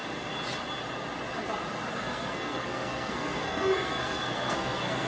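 Steady low rumble and hum of a concrete parking garage's background noise, with no distinct events.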